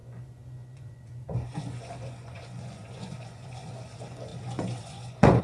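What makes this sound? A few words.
water tap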